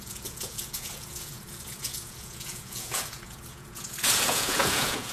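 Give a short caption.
A pack of plastic card top loaders being opened and handled: faint crinkles and small clicks.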